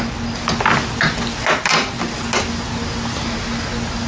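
Light clicks and knocks of a lawnmower's throttle cable and its plastic control lever being handled and set down, about seven sharp clicks in the first two and a half seconds, then only a faint steady hum.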